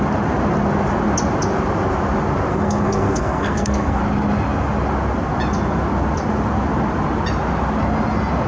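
Outdoor background: a steady rumble with a faint low hum, and brief high chirps a few times through it, with one sharp tick near the middle.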